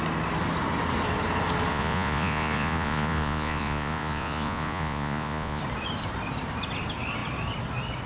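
Steady distant road traffic noise with a low engine hum that fades out a little before halfway, and a few faint bird chirps in the second half.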